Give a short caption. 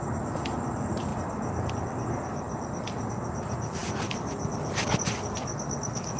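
Crickets trilling steadily at night, a fast pulsing high-pitched chirr.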